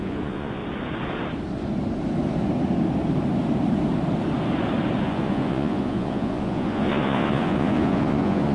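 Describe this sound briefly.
Ocean surf.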